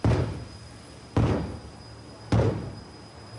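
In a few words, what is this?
bang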